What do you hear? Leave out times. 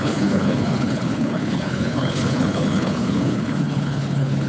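Zenair 601 light aircraft's engine and propeller heard from inside the cockpit while it rolls on the ground.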